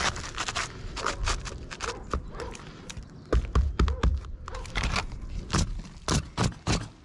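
Nails being driven into roof shingles: a quick run of about five sharp shots about three and a half seconds in, then about five more spaced apart toward the end.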